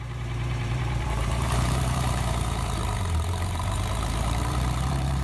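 A loud engine running steadily, its pitch rising slightly near the end.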